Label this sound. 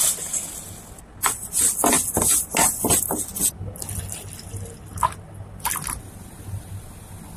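lentils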